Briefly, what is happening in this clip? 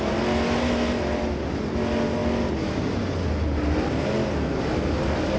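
Super Late Model dirt car's V8 engine heard from inside the car, running hard with its pitch rising and falling as the throttle opens and closes.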